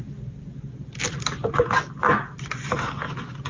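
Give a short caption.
Scored cardstock being folded and creased with a bone folder: soft, scattered paper rustles and scrapes.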